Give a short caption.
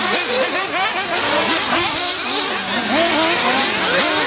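Several 1/8-scale nitro RC buggies' small two-stroke glow engines screaming at once, their pitches overlapping and rising and falling as they accelerate and lift off around the track.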